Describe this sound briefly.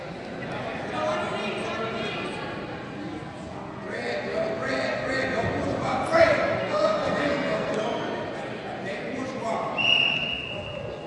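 Echoing chatter of many voices in a large gymnasium, with an occasional thud and three high steady whistle blasts from a referee's whistle.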